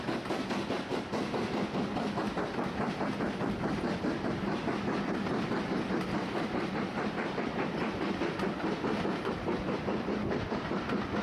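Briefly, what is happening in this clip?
LMS Stanier Black 5 two-cylinder 4-6-0 steam locomotive working hard up a steep bank, its exhaust beating in a steady, even rhythm, with the coaches' wheels rolling and clattering over the rails.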